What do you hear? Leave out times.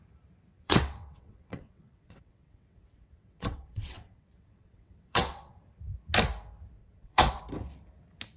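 Slime being handled.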